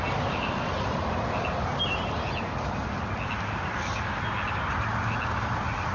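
Large murmurating flock of small birds giving a dense, continuous chatter of many short calls.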